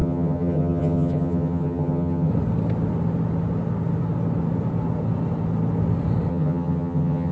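Steady road and engine noise inside a moving car's cabin: an even rumble of tyres on the highway with a constant low engine drone.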